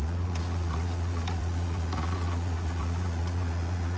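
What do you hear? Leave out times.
Steady low engine hum, like a vehicle idling close by, running evenly throughout.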